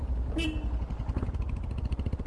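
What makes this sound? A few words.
motorcycle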